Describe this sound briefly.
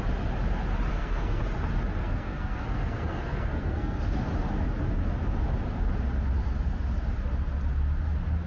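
Road traffic: car engines running and passing, a steady low rumble.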